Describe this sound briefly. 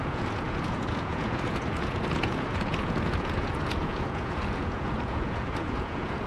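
Rain falling on a rooftop, played as an ambience recording.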